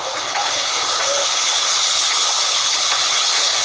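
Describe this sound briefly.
Large belt-driven vertical band saw running.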